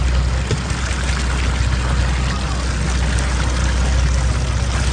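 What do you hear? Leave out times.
Fishing boat's engine running with a steady low drone, with water washing and splashing against the wooden hull.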